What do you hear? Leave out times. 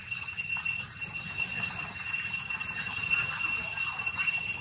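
A steady high-pitched ringing drone.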